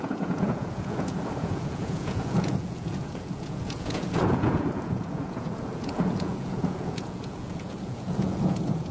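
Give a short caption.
Heavy rain pelting a car as it drives through a rainstorm: a dense patter of drop impacts over a steady wash.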